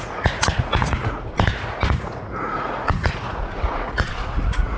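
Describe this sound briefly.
Flock of Canada geese honking overhead.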